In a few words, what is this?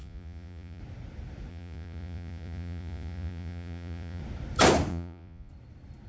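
pistol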